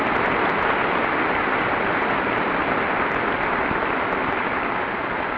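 A large audience of members of Congress applauding steadily, easing off slightly toward the end.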